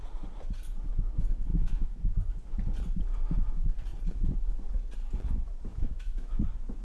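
Footsteps on a hard floor while walking, heard as irregular low thuds with a few light knocks.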